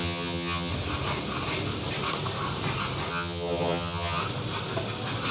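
Wet spice masala sizzling in hot oil in a frying pan, making a steady hiss as it is stirred with a spatula.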